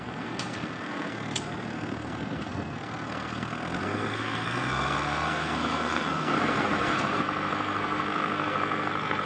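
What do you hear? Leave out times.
Ford 1920 compact tractor's four-cylinder diesel engine running as the tractor is driven, with a few sharp clicks.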